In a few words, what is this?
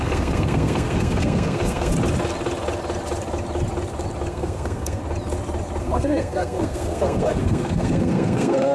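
tractor engine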